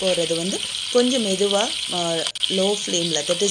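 Marinated chicken pieces sizzling steadily in oil in a non-stick tawa, with a light crackle. A voice runs over it in short phrases and is louder than the sizzle.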